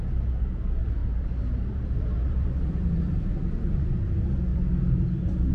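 Low, steady rumble of a motor vehicle engine running close by in street traffic.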